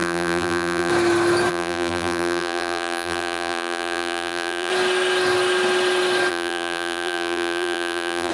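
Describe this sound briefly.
Electric drill boring into a Defiant deadbolt, heard through the closed door: a steady motor whine.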